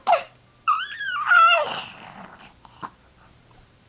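Baby squealing: a short breathy burst, then about a second in a high-pitched squeal that bends up and then falls away.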